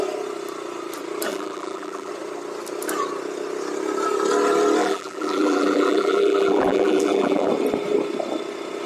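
KTM Duke motorcycle engine running while riding at low speed. Its note builds toward the middle, dips sharply for a moment about five seconds in, then picks up again.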